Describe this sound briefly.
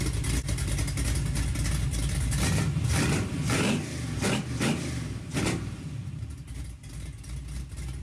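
Carbureted 365-cubic-inch LS V8 (a bored 6.0 LQ4) running on an engine stand through long-tube headers and mufflers.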